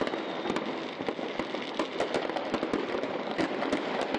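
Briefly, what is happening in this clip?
Many fireworks going off at once: a dense, unbroken crackle of bangs and pops.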